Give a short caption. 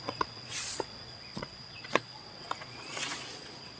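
A steady, high-pitched insect drone, with faint short chirps over it. On top come rustling leaves, footsteps on the leaf-littered path and several sharp knocks and thumps.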